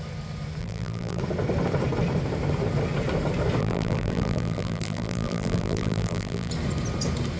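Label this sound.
excavator engine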